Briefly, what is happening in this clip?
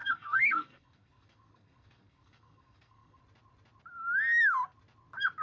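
Black-naped oriole (kepodang) calling.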